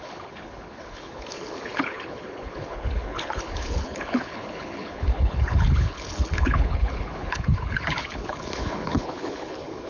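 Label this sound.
saw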